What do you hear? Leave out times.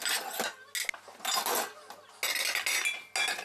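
Ceramic dishes and mugs clinking and clattering against each other and a stainless-steel wire dish rack as they are lifted out and stacked.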